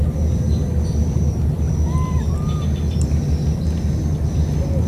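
A steady low rumble, with a faint high whine above it. About two seconds in come two faint short rising-and-falling calls from a baby monkey.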